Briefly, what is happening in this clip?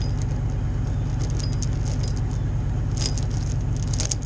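A bucket truck's engine runs with a steady low drone while a steel log chain with yellow grab hooks clinks and rattles against itself as it is handled around the logs.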